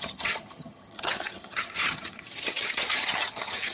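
A sealed LEGO minifigure polybag being torn open and crumpled in the hands: irregular crinkling and crackling in clusters.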